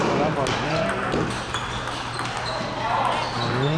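Sharp clicks of table tennis balls striking paddles and tables, a few scattered knocks with the loudest about two-thirds of a second in, over background chatter of voices.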